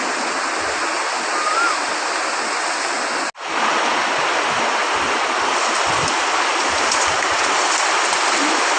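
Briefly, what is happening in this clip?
Steady rushing of a flowing river.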